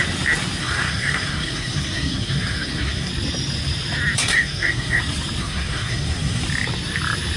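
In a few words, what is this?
frog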